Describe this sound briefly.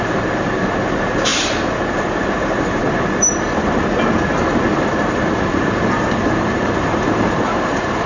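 Small industrial shunting locomotives coupled to a goods van rolling slowly along the track, engine running and wheels on the rails, with a steady high whine throughout.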